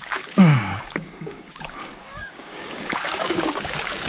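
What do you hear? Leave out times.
Feelfree Lure 10 sit-on-top kayak being worked on the water: paddle splashes and knocks against the hull.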